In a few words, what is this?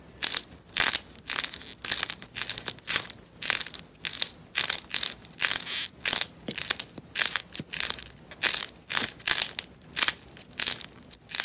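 slime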